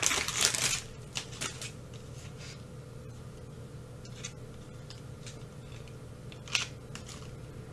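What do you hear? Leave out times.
Plastic candy packaging crinkling and tearing as a bag of chili-coated gummy strings is opened and its clear plastic tray is handled.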